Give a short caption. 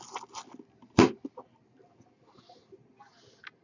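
Clear plastic wrapping crinkling and a cardboard sports card box being handled and opened, with many small crackles and clicks.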